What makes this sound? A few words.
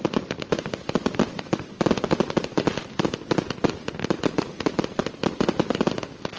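firework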